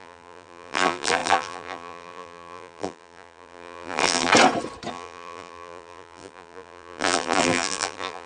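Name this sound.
log splitter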